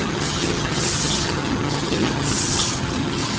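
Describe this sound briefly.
Washing powder packing machine running.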